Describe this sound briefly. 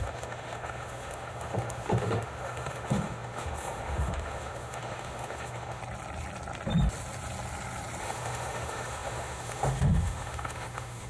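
Food cooking on a stove.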